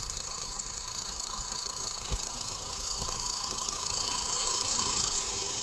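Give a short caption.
Small hovercraft's engine and ducted pusher propeller running steadily with a rush of air as the craft glides over snow.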